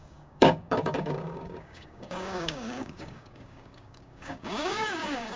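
Handling noise as a roll-out awning's fabric cover is opened: a sharp click about half a second in, then scraping and rustling, with a longer rasping pull near the end.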